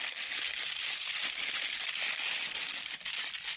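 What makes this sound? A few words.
plastic bag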